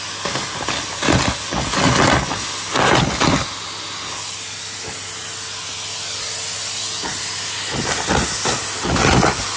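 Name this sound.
vacuum cleaner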